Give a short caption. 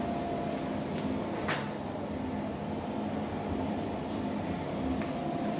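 Steady low mechanical rumble with a faint hum, broken by a few sharp clicks.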